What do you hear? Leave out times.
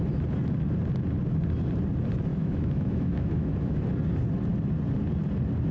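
Cabin sound of an Airbus A350-1000 rolling down the runway for takeoff: a steady, loud, low rumble of its Rolls-Royce Trent XWB engines and the wheels on the runway.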